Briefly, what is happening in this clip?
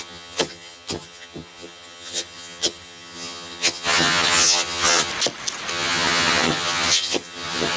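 Knife chopping vegetables on a split-wood cutting board: irregular sharp taps of the blade striking the wood.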